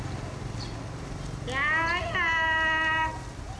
Speech > Solo speech
Woman sell broom say 'Chổi không?' Record use iPhone 7 Plus smart phone 2025.11.10 07:19